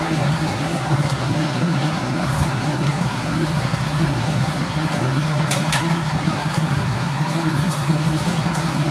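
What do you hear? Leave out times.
Steady drone of a kitchen ventilation fan running over a charcoal eel grill.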